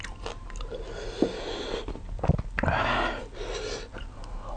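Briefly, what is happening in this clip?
Close-up chewing and biting of crisp raw sour fruit, with many sharp crunches throughout.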